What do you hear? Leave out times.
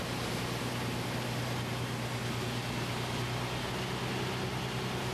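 Motorboat engine running steadily under the loud rush of churning wake water.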